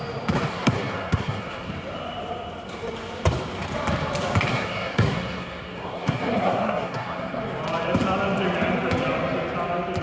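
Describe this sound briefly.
Volleyballs being set, spiked and bouncing on a sports hall floor: a scattered run of sharp smacks and thuds from several balls at once, over players' voices calling across a large hall.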